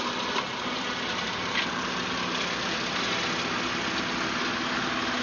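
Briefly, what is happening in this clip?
LS MT240E compact tractor's diesel engine running steadily under load, its rear PTO turning a brush hog (rotary cutter) through tall grass.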